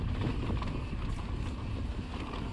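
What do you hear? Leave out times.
Mountain bike rolling down a dirt trail, heard from a handlebar-mounted camera: wind buffeting the microphone over a steady rumble of tyres on dirt and rock, with frequent small clicks and rattles from the bike jolting over bumps.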